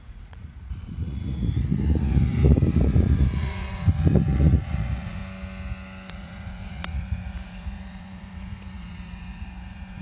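Small electric motor and propeller of a foamboard RC Cessna 172 whining in flight. The whine rises in pitch about two seconds in, under heavy wind rumble on the microphone. From about five seconds in the rumble drops away and a steady whine remains.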